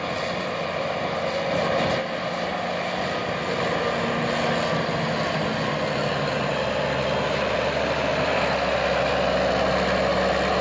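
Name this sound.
tractor engine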